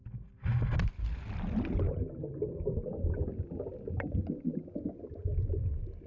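A splash about half a second in as something plunges into the water, followed by muffled underwater bubbling and rumbling with scattered clicks, picked up by a camera under water. It cuts off suddenly near the end.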